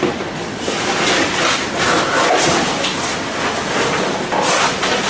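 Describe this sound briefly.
Cybex Mios compact stroller being handled through its fold: frame joints clacking and fabric rustling as it is opened out and folded again.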